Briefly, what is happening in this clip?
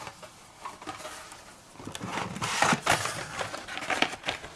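Carded Hot Wheels packages, cardboard backs with plastic blisters, being handled and shuffled.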